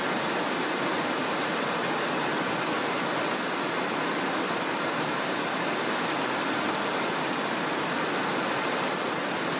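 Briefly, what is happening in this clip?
Steady, loud cockpit noise of a Cessna Citation Encore on final approach: the rush of air over the airframe together with the hum of its twin turbofan engines, with a faint high whine.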